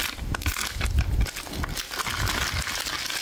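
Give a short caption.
Plastic sweets packaging crackling and crinkling as a bag of Kismi Gold toffees is handled, opened and rummaged in.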